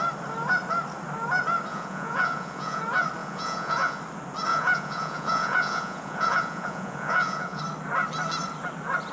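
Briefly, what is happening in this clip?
Geese honking, short calls repeated over and over, with a steady low hum underneath.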